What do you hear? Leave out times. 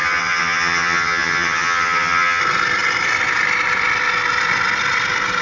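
HO-scale model diesel locomotive running with its freight train along the track: a steady whir from the motor and gearing whose pitch wavers slowly, with a light rattle of wheels on the rails.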